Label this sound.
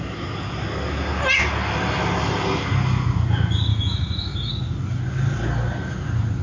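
cat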